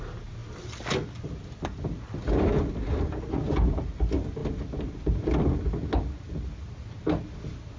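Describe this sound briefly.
Scattered metal clicks, clunks and scrapes from the sliding side door of a 1977 VW Type 2 bus as its rear guide is worked into the door track.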